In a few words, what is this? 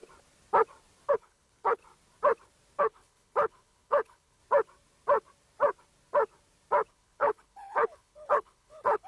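dog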